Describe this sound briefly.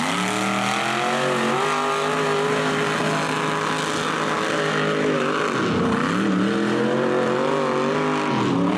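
Mega mud truck's engine revving hard while the truck spins through the mud. Its pitch drops sharply and climbs back again and again as the throttle is worked, over a steady hiss of mud and water thrown by the spinning tires.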